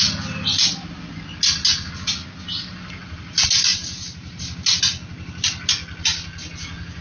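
White-rumped shama (murai batu) singing a string of short, sharp high notes at irregular intervals, about two or three a second.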